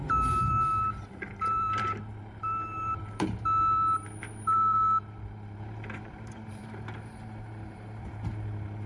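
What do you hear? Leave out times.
Rear-loader garbage truck: its engine drops from a raised speed to idle.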